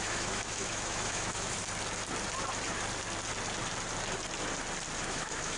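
Steady rain falling on a wet paved street, a continuous even hiss of drops on the road and puddles.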